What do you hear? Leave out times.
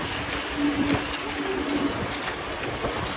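Wind buffeting the microphone over the rumble of riding a bicycle on city streets.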